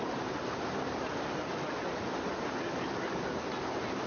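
Mountain river rushing steadily over rocks: an even, unbroken rush of water.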